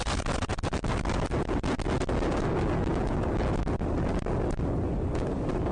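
Blast wave of a huge explosion: a continuous, very loud roar with heavy wind buffeting on the microphone, broken by many sharp cracks and clatters of flying debris.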